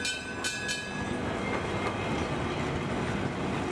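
Blackpool illuminated heritage tram rolling past close by on its rails: a quick run of sharp wheel clacks in the first second, then a steady rolling rumble.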